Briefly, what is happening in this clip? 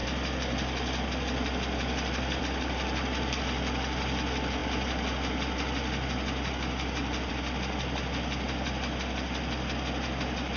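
Tractor engine running steadily, powering the hydraulic brush trimmer as it cuts through spruce branches.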